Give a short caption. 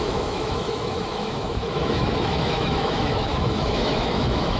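Steel wheels of BCNA covered freight wagons rushing past at high speed, a loud rail rumble and rattle.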